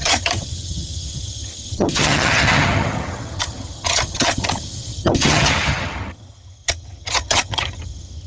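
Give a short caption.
A series of rifle shots from a Ruger American Ranch in 350 Legend, each a sharp crack with a short echo tail.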